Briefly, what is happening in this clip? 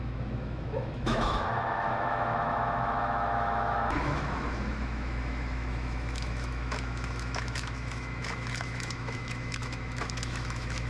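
Chamber vacuum-packing machine running with a steady low hum, with plastic vacuum bags crackling as they are handled.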